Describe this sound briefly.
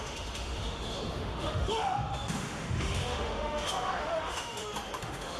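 Indoor volleyball rally in a large hall: sharp slaps of the ball being hit, mixed with players shouting and spectators' voices.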